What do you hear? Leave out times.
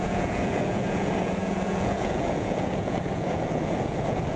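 Arctic Cat Jag 440 Deluxe snowmobile's two-stroke engine running steadily under way, its pitch wavering a little with the throttle, over a loud rushing noise.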